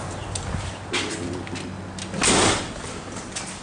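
LS V8 engine idling with a steady low hum, just started after sitting about eight months; the owner says it is running rich and needs a tune. A car door shuts once about two and a half seconds in.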